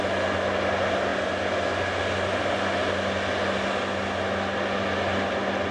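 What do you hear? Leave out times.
John Deere X9 combine harvester running as it cuts wheat, a loud steady machine drone with a held whine.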